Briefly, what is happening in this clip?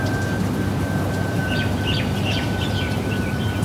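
Small birds chirping in short scattered bursts, house sparrows among them, over a steady low background rumble.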